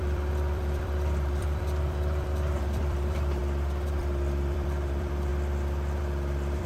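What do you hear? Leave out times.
Diesel engine of a JCB backhoe loader running steadily.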